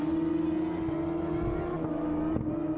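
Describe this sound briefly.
Drag-racing motorcycle engine running steadily, its pitch holding nearly level with small wavers.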